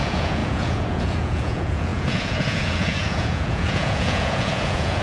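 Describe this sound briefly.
Norfolk Southern mixed freight's autorack and flat cars rolling past close by.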